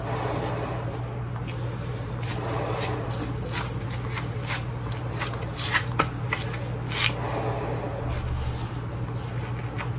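Rustling, with a run of quick clicks and scrapes, from coated work gloves handling a 3M half-mask respirator. The clicks are densest through the middle, over a steady low hum.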